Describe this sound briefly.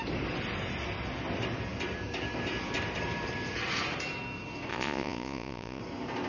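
Steel dumpsters played as instruments: metal scraping and grinding.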